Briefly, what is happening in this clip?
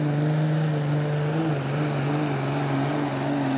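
Diesel semi truck pulling under full throttle.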